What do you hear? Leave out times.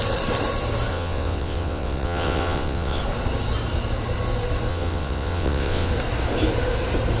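Running noise inside a Keihin-Tohoku Line E233 series electric train as it brakes into a station: a steady rumble of wheels on rail, with the motor whine falling in pitch as the train slows.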